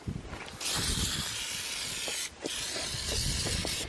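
Aerosol chain lube sprayed onto a rusty kids' bike chain in two long hissing bursts, the first starting about a second in and the second just past the middle, with a few light clicks between.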